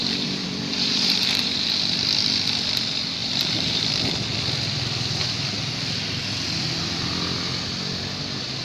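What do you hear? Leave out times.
Honda GX four-stroke backpack string trimmers running at cutting speed, the nylon line whining through the grass over the engines' hum.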